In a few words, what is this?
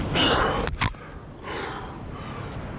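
breathing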